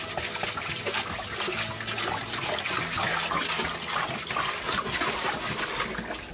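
Water pouring from a blue plastic water jug into a glass aquarium, splashing onto the bottom, easing off near the end.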